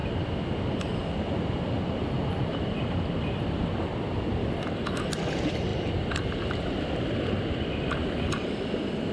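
Mountain stream rushing steadily over rocks, with a scattering of small sharp clicks, mostly in the second half.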